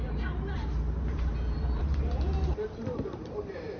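Muffled talk from a TV variety show playing in the room, over a steady low hum that cuts off about three quarters of the way through.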